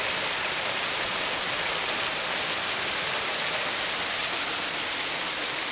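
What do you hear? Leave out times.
Heavy cloudburst rain falling steadily, an even hiss of rain on the ground, roofs and trees.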